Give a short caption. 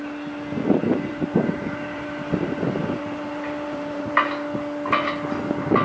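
Machinery of a steel platform running: a steady electric hum, with metallic clanks and rattles from its running gear.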